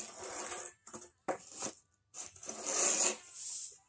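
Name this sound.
push broom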